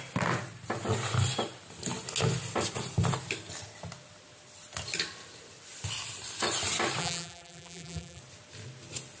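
Irregular clicks, taps and clatter of multimeter probes and a circuit board being handled and moved on a workbench.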